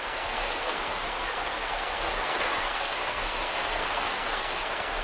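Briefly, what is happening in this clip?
Steady, even rush of running water with a few faint scattered ticks.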